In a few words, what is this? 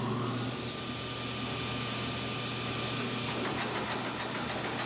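lathe motor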